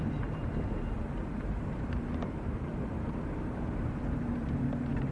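Car engine and road noise heard from inside the moving car's cabin: a steady drone with a low hum.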